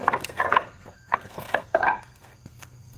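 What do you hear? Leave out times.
Steady chorus of crickets and other insects, broken by irregular, loud knocks and thuds of wood from carpentry work. The knocks come in clusters, about sixteen in all.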